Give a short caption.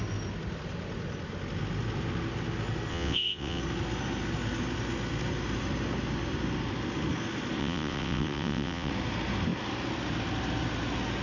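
John Deere 135D excavator's Tier 3 Isuzu diesel engine running steadily under hydraulic load as the machine tracks and swings its upper structure.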